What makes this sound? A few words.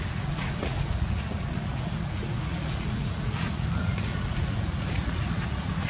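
insects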